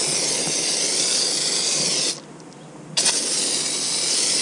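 Hand-pumped pressurized foam sprayer hissing as it sprays a fan of thick car-wash snow foam: one spray of about two seconds, a pause of about a second, then a second spray that stops near the end.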